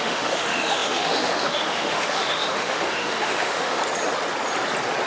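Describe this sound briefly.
Steady rush of running water, like a stream, with short high chirps scattered over it throughout.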